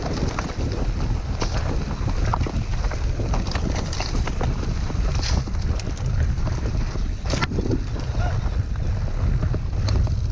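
Wind buffeting the microphone of a camera on a Polygon Siskiu mountain bike riding down a dirt trail, a heavy steady rumble. Tyres roll over the dirt, and the bike gives scattered sharp rattles and knocks over the bumps.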